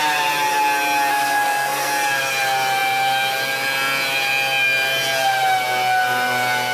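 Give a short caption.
Craftex CX125HC benchtop thickness planer cutting a pine board on a quarter-turn pass.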